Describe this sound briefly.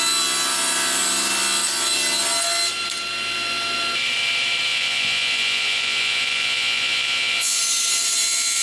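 Table saw running and ripping through panels, a steady motor-and-blade whine with the noise of the cut. The sound changes abruptly several times as different cuts follow one another.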